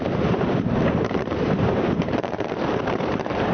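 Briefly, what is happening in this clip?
A fireworks display going off.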